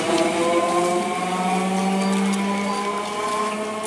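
Eastern Railway EMU local train's electric traction motors whining in several pitches that glide slowly upward as the train picks up speed. A lower hum joins about a second in, and the sound fades a little toward the end.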